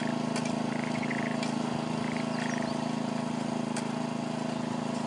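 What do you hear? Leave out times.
Small engine of a walk-behind rice transplanter running steadily as the machine plants seedlings through shallow water, with faint ticks over the drone.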